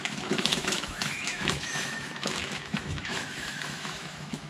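Plastic potting-mix bag rustling and crinkling as it is handled, a string of quick irregular crackles.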